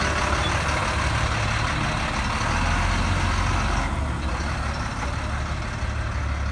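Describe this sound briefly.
1998 Blue Bird GMC CV200 school bus's Caterpillar 3116 inline-six diesel running as the bus manoeuvres.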